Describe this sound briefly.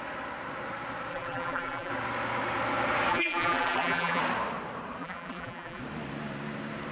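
Engines of trucks and cars running and idling in slow traffic.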